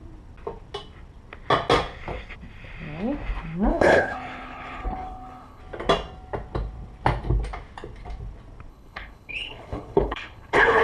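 Metal clinks and knocks as the attachment and stainless steel bowl of a KitchenAid stand mixer are handled, with one loud clank about three and a half seconds in that leaves the metal ringing briefly. About a second before the end the mixer's motor switches on and runs steadily.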